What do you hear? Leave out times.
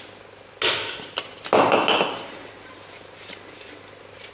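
Wooden axe sheath and steel axe head knocking together as the sheath is taken off the blade and set on the workbench.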